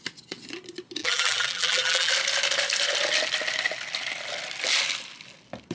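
Iced americano with its ice poured from a plastic cup into a plastic shaker bottle: a loud rush of liquid for about four seconds, its pitch slowly rising as the bottle fills. Before the pour come a few clicks and rattles of ice and plastic.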